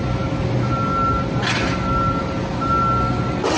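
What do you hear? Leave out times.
Heavy-equipment backup alarm beeping repeatedly at a steady pace over a low, steady engine rumble.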